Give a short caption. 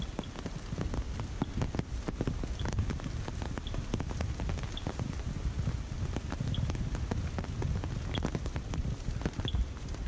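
Steady rain falling on leaves and wet stone steps, a dense patter with many separate drop hits.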